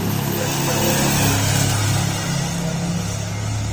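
Small motor scooter engine passing close by, running steadily. It is loudest about one and a half seconds in and fades near the end.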